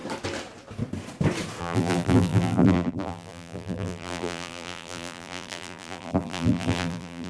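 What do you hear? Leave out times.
Plastic wrapping and cardboard packaging rustling and crinkling in irregular bursts as an inverter is lifted from its box and handled.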